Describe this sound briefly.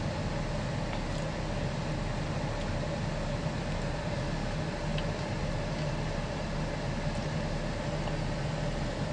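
Car engine idling, a steady hum heard from inside the parked car's cabin, with a few faint clicks.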